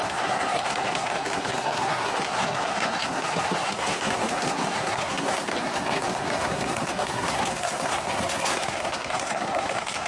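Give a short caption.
Miniature 7¼-inch gauge steam locomotive and its wagons running past close by.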